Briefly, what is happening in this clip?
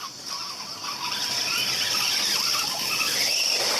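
Whine of RC scale crawler trucks' small electric motors and gears, rising and falling with the throttle, over a steady high-pitched insect drone.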